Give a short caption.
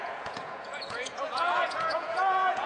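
Live basketball play on a hardwood court: the ball being dribbled and many short, arching sneaker squeaks as players cut, over indistinct voices of players and spectators.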